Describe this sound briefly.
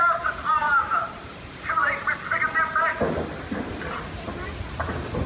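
Special-effects canyon set on the Studio Tram Tour erupting.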